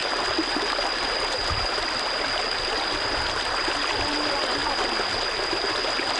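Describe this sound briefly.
Shallow rocky stream running steadily.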